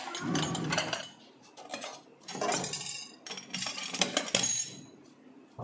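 Kitchenware clinking and clattering as it is handled and set down, in four or five separate bursts.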